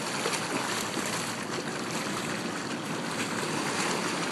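Steady splashing and churning water as two swimmers, a man and a child, kick and stroke across a swimming pool.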